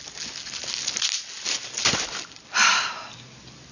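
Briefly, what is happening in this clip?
Small-bubble plastic bubble wrap being squeezed by hand.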